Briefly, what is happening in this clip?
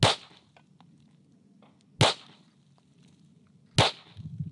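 Pistol shots fired slowly and deliberately.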